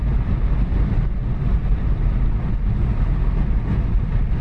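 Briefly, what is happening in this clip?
Steady road and engine noise inside a Kia Seltos SUV's cabin at highway speed: a low, even rumble of tyres and wind.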